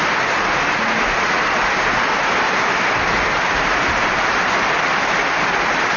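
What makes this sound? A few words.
audience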